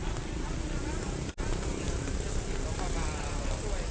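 Steady outdoor street noise from vehicle engines and water on a flooded road, with faint background voices. The sound drops out for an instant about one and a half seconds in.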